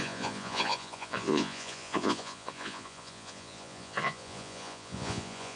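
A ladle scraping and knocking in a clay pot of country-chicken curry, with a scatter of light clicks and knocks from clay pot lids and a jar being handled.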